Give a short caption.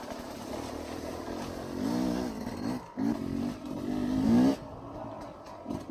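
Sherco 250 enduro dirt bike engine revving in short, uneven bursts on and off the throttle, with scattered knocks from the bike over rough trail.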